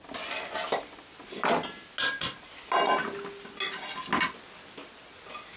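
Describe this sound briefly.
Hand peeling and cutting of potatoes with small knives over aluminium bowls: irregular clicks, scrapes and knocks of knife on potato, with pieces dropping into the metal bowls, which clatter and ring briefly.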